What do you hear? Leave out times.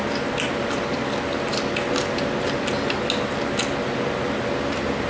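Close-up biting and chewing of crispy fried crappie fish, with sharp crunches of the fried crust scattered through, over a steady low hum.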